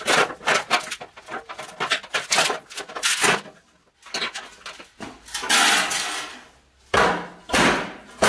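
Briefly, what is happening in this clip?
Rusty sheet-steel classic car fender being stomped flat on a concrete floor to rough out its dents.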